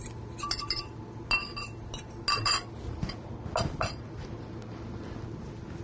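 Light, ringing clinks of a spatula tapping and scraping against the jug of beaten eggs as it is emptied into the pan. They come in small clusters and stop a little past halfway.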